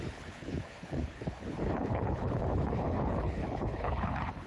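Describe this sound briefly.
Rough Baltic Sea surf breaking on a sandy beach, a steady rushing wash of waves.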